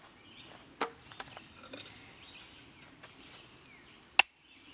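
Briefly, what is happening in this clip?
Hand saw cutting a poplar pole on a wooden chopping block.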